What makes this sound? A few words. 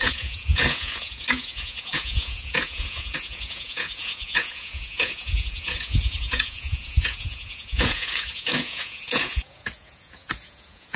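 tapping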